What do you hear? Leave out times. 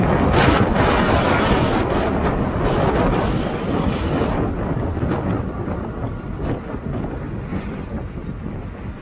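Road travel noise from moving along in traffic: wind rushing on the microphone over the hum of engines and tyres.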